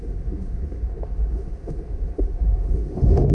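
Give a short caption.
Underwater ambience in shallow surf picked up by a submerged camera.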